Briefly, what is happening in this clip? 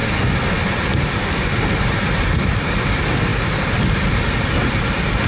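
Inside a car's cabin while it drives slowly over a snow-covered street: a steady low rumble from the engine and tyres.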